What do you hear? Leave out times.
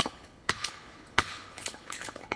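Hatchet chopping and splitting a cedar billet on a stump chopping block: a few light taps.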